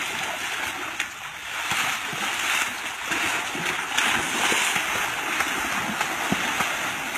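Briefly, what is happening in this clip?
Water splashing and rushing, with wind on the microphone.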